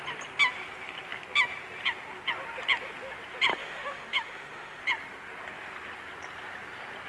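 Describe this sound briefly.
Waterbirds calling.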